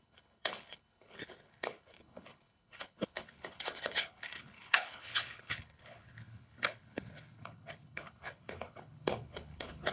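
Knife cutting a baked pizza on a metal pizza pan: scattered sharp clicks as the blade strikes the pan, with short scrapes and crunches as it goes through the crust.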